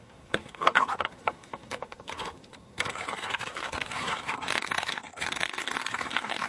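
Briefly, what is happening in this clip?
Metal roller chain clicking and clinking as it is handled and fitted onto its sprockets.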